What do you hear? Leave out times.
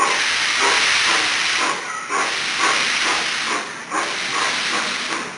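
Replica of the 1835 Adler steam locomotive venting steam with a loud, dense hiss.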